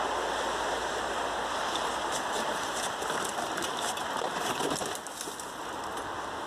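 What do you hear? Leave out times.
Steady rushing outdoor noise.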